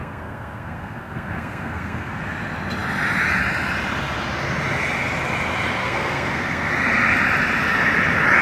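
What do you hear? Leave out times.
Road traffic passing on a nearby street: a steady low engine hum with several vehicles swelling up and fading away.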